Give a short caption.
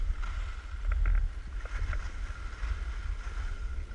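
Wind buffeting the microphone of a GoPro carried by a skier moving downhill, a heavy rumble, with the scraping and chatter of skis carving over snow on top.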